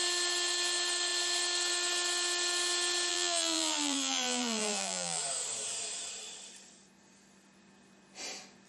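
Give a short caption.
CNC router spindle running with a steady high whine while milling black acrylic sheet.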